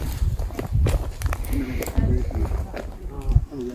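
Footsteps on rough ground, irregular thuds and scuffs, with faint voices talking in the background.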